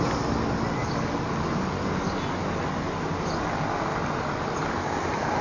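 Steady street and traffic noise with a low rumble, picked up by an action camera's built-in microphone while it rides on a bicycle's handlebars.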